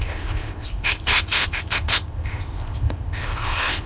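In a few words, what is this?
paper towel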